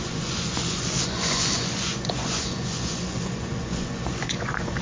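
Hands fitting the dishwasher's sheet-metal controller cover back into place: rubbing and brushing noises with a few light clicks and taps of metal parts.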